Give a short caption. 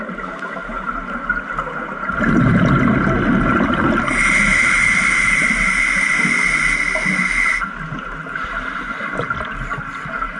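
Scuba regulator breathing heard underwater: bubbly gurgling exhalations alternating with hissing breaths drawn through the regulator, about three breath cycles over a steady faint high tone.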